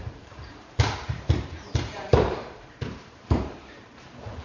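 Thuds on a stage floor from dancers moving with cardboard boxes, about five in irregular rhythm, each with a short echo in the hall.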